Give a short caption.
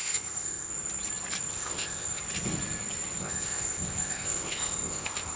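Steady high-pitched insect drone over outdoor ambience.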